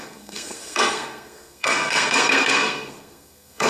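Knocks of a wooden lath on a steel screed rail bedded in dry levelling fill, tapping it to height: one knock about a second in, then a quick run of several more, each with a short metallic ring.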